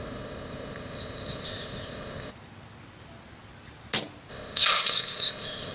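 A single .22 LR rifle shot at a clay brick: two sharp cracks about three quarters of a second apart, the second followed by a short ringing tail.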